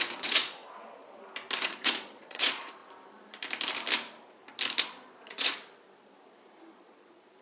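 14-gram Monte Carlo ceramic poker chips clacking against each other as stacks are lifted from the pile and set back, in about seven short bursts of rapid clicking that stop about five and a half seconds in.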